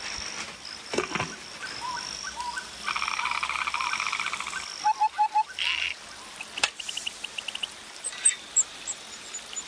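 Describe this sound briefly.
Frogs croaking with birds and insects calling.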